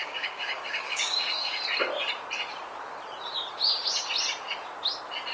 Soundscapes > Nature
"December Bird" is a field recording captured during the late morning hours of a December day at Seoul Olympic Park. This recording features the birdsong and natural ambience of winter. The crisp winter air and quieter seasonal soundscape allow for clear, intimate captures of the birds' calls and movements.
ambient, birdsong, field, nature, recording, sounds